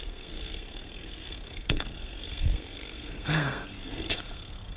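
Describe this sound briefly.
BMX bike rolling over paving, heard through a chest-mounted camera.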